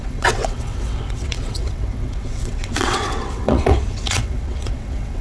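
Glossy chrome trading cards being handled: light clicks and rustles as cards are slid off a stack and shuffled in the hand, with two sharp taps about three and a half seconds in as something is set down on the table.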